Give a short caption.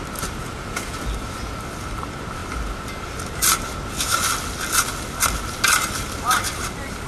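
Hand tools scraping and chopping into soil and undergrowth on a slope.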